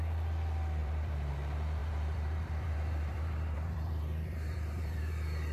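A vehicle engine running steadily at an even low hum.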